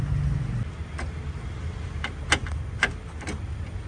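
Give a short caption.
Crows cawing repeatedly, over a low rumble. Sharp metallic clicks and knocks come from hand work on the car's radiator hose clamps and fittings.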